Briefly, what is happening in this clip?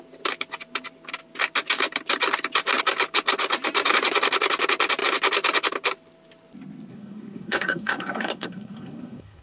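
Small metal parts clicking and clattering as screws, nuts and a screwdriver are worked on a homemade steel vise jaw.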